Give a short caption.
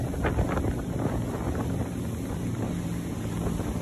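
Speedboat engine running steadily under way, a low even hum, with wind buffeting the microphone and water rushing past the hull.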